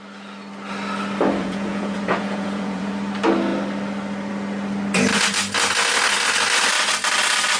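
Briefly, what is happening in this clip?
MIG welding on steel.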